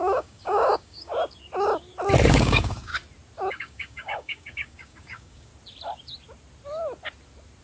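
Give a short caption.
Chukar partridges calling.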